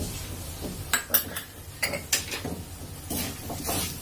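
Metal spatula clinking and scraping against a metal kadhai while stirring a dry spice tempering: a few sharp clinks from about a second in, then scraping strokes near the end.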